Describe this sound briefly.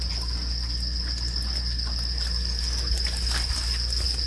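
Insect chorus trilling steadily and high-pitched.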